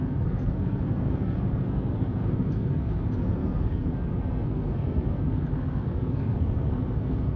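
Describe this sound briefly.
Steady road noise of a car driving at speed: an even rumble of tyres and engine that does not change.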